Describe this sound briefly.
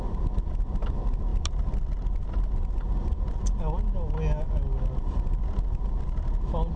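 Steady low rumble of a car driving slowly on a dirt road, heard from inside the cabin.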